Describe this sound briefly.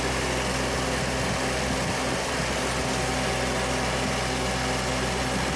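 JCB 18Z-1 mini excavator's diesel engine idling steadily.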